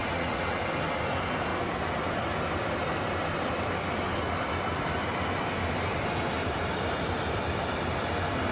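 Steady cockpit noise of a Yakovlev Yak-40 in level cruise: a constant rush of airflow over the nose and windscreen blended with the hum of its three rear-mounted turbofan engines, unchanging in level.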